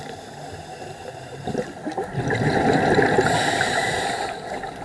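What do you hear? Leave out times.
Muffled underwater noise with a scuba diver's exhaled bubbles from a regulator, surging several times as gurgling rushes.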